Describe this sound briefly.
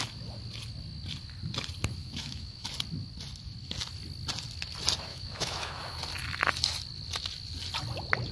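Light water sloshing with scattered small knocks and clicks, as of people moving about in a small boat, over a faint steady high-pitched whine.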